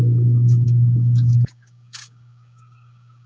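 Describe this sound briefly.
A steady low hum, loud and even.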